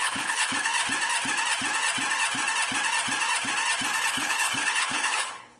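Honda CB550 four-cylinder engine turning over on its electric starter without firing, for a cold, dry compression test, with an even pulse about three times a second as the cylinders come up on compression. The cranking stops about five and a half seconds in, and a single sharp click follows near the end.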